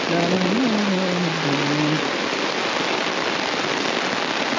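Heavy rain pouring steadily, pattering on an umbrella overhead and falling into the flooded lane.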